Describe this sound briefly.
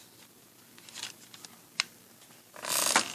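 Handling noise: scattered small clicks and knocks of items being moved about on a wooden table.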